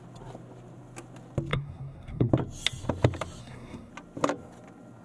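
Clunks and clicks of the Bloodhound LSR's cockpit hatch being fitted and latched over the driver, heard from inside the cockpit: a run of sharp knocks and thuds from about one and a half seconds in until near the end, over a low steady hum.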